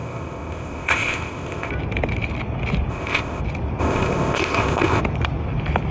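Handling noise from a plastic 2-litre soda bottle as chlorine is poured in and the cap worked: a brief rustle about a second in, light ticks, then two sharp clicks a little after the middle. Running footsteps on asphalt start near the end.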